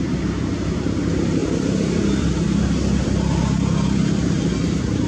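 Low rumble of a motor vehicle engine, swelling louder through the middle and easing off again, as a vehicle passes.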